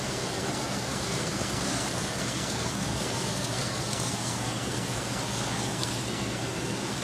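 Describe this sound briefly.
A passing ship's engine drones low and steady under the rushing hiss of water along its hull.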